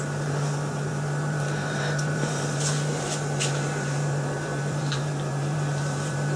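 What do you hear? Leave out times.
A steady low hum with a few faint, small clicks scattered through it.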